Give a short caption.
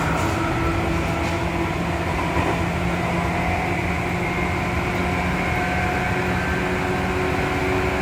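On-board running sound of a Seibu 2000 series field-chopper-controlled electric train: traction motors and gears whining with several tones that slowly rise in pitch as the train gathers speed, over a steady rumble of wheels on rail, heard from inside a motor car.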